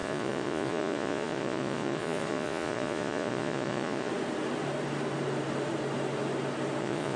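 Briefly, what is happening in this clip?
Steady engine and airflow noise inside a military training aircraft's cockpit in flight, with a low hum that comes and goes in stretches.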